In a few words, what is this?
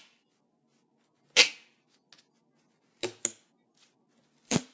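duct tape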